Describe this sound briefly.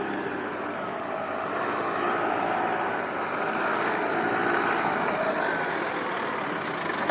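A car's engine running as it drives a cone slalom course.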